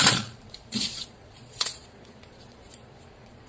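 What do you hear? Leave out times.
Paper being handled on a table: strips of paper laid down, smoothed and taped onto a paper sleeve pattern, with scattered soft taps and clicks.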